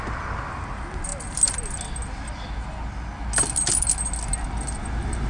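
Car keys jangling in two short bursts at the ignition, over a faint low rumble inside the car.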